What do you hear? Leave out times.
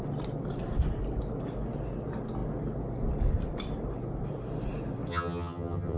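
A person chewing a mouthful of food close to the microphone: soft wet mouth sounds with a few short crisp clicks and crunches scattered through.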